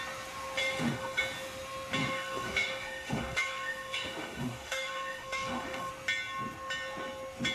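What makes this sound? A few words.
steam whistle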